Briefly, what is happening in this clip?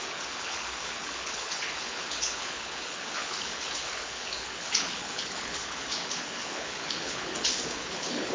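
Aquarium water bubbling and splashing at the surface: a steady hiss scattered with many small drips and pops.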